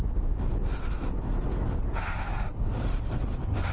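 Motorcycle being ridden: steady engine drone mixed with heavy wind rumble on the microphone.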